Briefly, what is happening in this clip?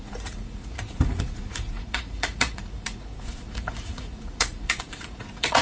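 Plastic clips of a Lenovo V330-15IKB laptop's bottom panel clicking loose as a plastic opening pick is worked along the case seam: a dozen or so scattered sharp clicks.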